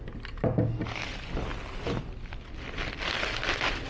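Bubble wrap and plastic packaging crinkling and rustling as it is handled, with scattered light clicks. It grows louder near the end.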